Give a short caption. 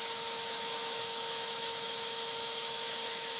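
Vacuum cleaner running steadily through a hose with a brush attachment: an even rush of air with a steady motor whine.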